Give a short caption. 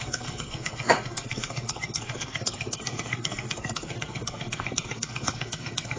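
Small model Stirling hot-air engine running steadily, its flywheel, piston and linkage making a fast, even ticking clatter. A few sharper clicks stand out along the way.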